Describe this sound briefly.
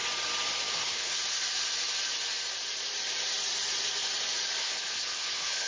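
Band sawmill blade cutting lengthwise through a teak log, giving a steady sawing noise over the hum of the mill's running motor.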